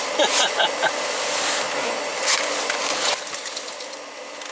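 A man's short bursts of laughter in the first second, then a faint steady hiss with a low hum.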